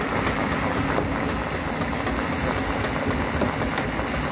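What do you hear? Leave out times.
Stone jaw crusher running, with rock clattering and cracking continuously in the jaws over a steady low machine hum.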